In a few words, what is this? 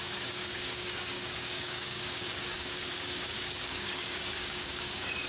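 deep fryer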